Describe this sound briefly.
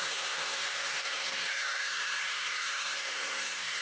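Angle grinder with a cut-off disc grinding a metal hook fitting clamped in a vise, thinning it down.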